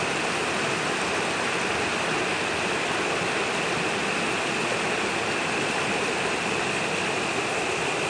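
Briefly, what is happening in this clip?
Yarra River rapids rushing over rocks: a steady, even roar of white water that does not change.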